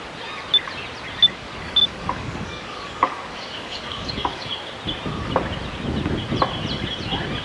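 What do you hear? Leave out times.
Birds chirping and calling: many short chirps and brief whistled notes, some in quick runs, with a few sharp ticks, all faint.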